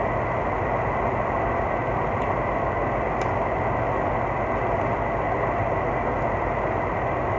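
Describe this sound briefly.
A steady mechanical hum with a thin high whine, unchanging throughout, like an idling engine or an appliance running. A few faint clicks of eating are heard now and then.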